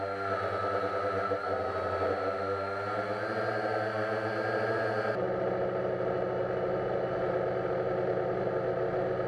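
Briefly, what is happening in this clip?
Drone's electric motors and propellers whirring with a steady high whine, picked up by the camera on board.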